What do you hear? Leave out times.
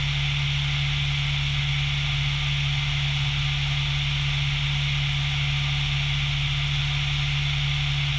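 Single-engine light airplane's piston engine and propeller running steadily in flight: a constant loud drone with an even hiss of rushing air over it.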